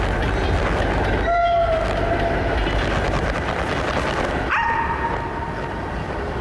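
Train wheels clattering rhythmically on rails, with one short whistle blast about a second in. About four and a half seconds in, a sharp rising cry settles into a held whine.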